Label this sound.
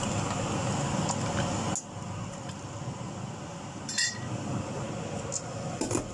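cooking pot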